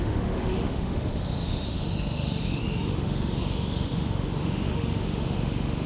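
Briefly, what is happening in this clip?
Onboard sound of a rental go-kart running flat out: its engine drones steadily, and the tyres squeal through the corners several times, each squeal sliding down in pitch.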